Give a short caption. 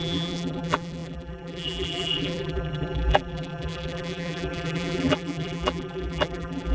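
A large kitchen knife chopping pineapple on a wooden cutting board, with several sharp, irregular knocks as the blade strikes the board, over a steady rumble of road traffic.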